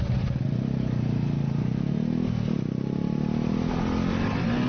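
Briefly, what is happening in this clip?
TVS Apache 310 motorcycle's single-cylinder engine running under way, its pitch rising and falling with the throttle and gear changes.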